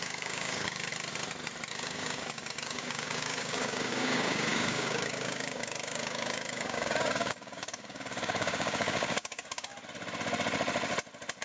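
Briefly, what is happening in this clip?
Riding lawn mower's small single-cylinder engine running hard as the mower ploughs through deep mud and water, its pitch rising and falling as it revs and bogs under load.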